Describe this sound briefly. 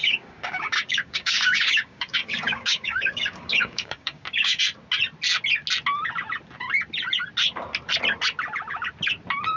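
Budgerigars chirping and chattering: a quick, continuous stream of short, high chirps and squawks.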